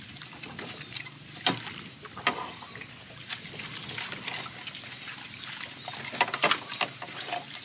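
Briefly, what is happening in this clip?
Scattered knocks and rattles of a wire-mesh fish trap being handled and shaken in the bottom of a small boat.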